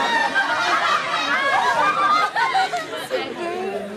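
Several people talking at once, voices overlapping.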